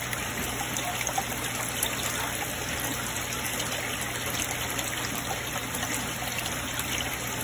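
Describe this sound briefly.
Water trickling steadily over a low steady hum.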